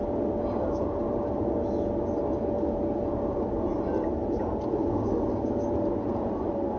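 Steady road and engine noise from inside a moving car's cabin at highway speed: a low rumble with a constant hum.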